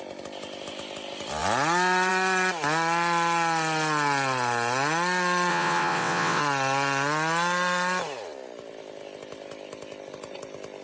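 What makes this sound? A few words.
chainsaw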